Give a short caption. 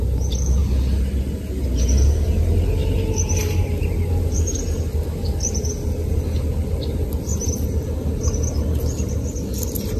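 Rural outdoor ambience.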